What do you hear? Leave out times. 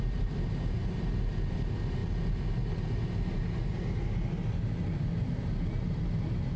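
Steady low rumble of a vehicle driving along, heard from inside the cab: engine and road noise with no change in pace.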